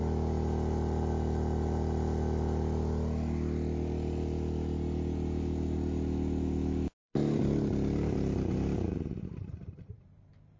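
Maxpeedingrods MXR3500 inverter generator's engine running steadily under heavy load. About six and a half seconds in, after a split-second dropout, it stumbles and winds down to a stop: the generator is running out of fuel at the end of its runtime test.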